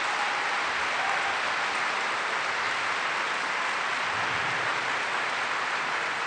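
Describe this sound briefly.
Large audience applauding steadily, a long unbroken round of clapping at the close of a talk.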